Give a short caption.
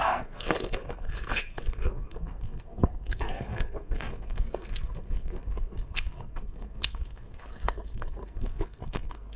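Close-miked eating of marinated black tiger shrimp: repeated crunchy bites into the shells, wet chewing and the peeling of shell from flesh, in an irregular stream of clicks and short crunches.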